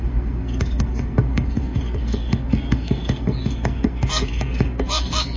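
White zebra finch giving short nasal, honking calls, several in quick succession in the last two seconds, with fainter chirps before them. Light clicks and taps run through most of it.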